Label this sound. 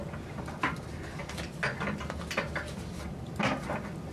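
handling noise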